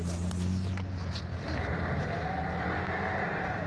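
Lada Niva's engine running under load as the 4x4 pushes through deep snow and sand, a steady low engine note that rises in pitch and then eases off in the second half.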